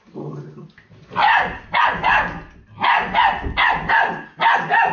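A young puppy growling briefly, then barking a rapid run of about nine sharp, high barks while guarding a piece of raw meat from an older dog.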